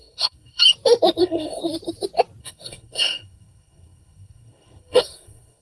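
A person laughing in short, broken bursts, with one sharp burst near the end.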